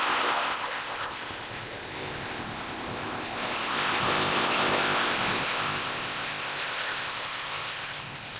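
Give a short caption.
Sea waves breaking on a beach: a steady rush of surf that swells and falls back.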